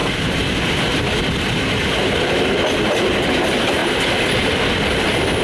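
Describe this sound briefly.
Passenger train carriage rolling along the track, heard at an open window: a steady rumble of wheels on rails.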